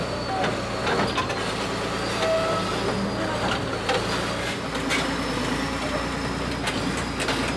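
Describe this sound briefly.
Liebherr R942HD excavator tracking slowly, its Deutz diesel engine running steadily under the clanks of the steel crawler tracks.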